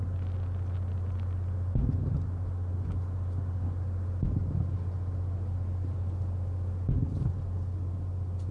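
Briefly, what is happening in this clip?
Fireworks shells bursting one at a time.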